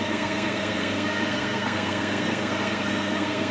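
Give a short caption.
Metal lathe running steadily as it turns a metal bar down to about 19 mm, the carriage fed by hand: an even machine hum with a few steady tones.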